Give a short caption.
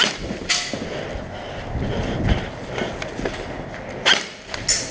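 Footsteps on a gritty concrete floor, with several sharp clacks.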